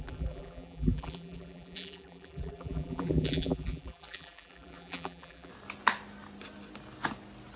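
A cardboard shipping box being handled and torn open by hand: knocks and a sharp thump at first, a longer rustling, scraping tear of the cardboard near the middle, then a few sharp snaps or clicks.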